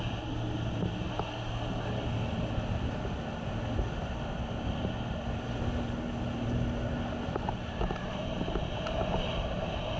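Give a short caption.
Jet ski engine running steadily at speed, with the rush of water under the hull.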